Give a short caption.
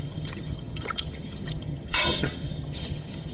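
Metal slotted skimmer knocking and scraping against a stainless steel pan while stirring blanched greens, with a few sharp clinks.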